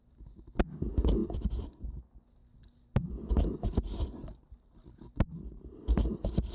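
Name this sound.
hand plane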